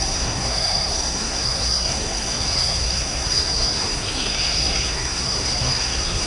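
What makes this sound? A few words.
insects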